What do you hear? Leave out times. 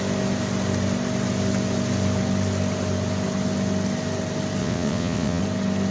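Outboard motor of a small boat running steadily under way.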